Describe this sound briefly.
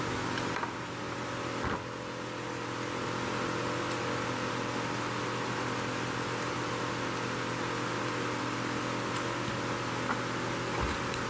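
Steady hum and rush of an electric fan running.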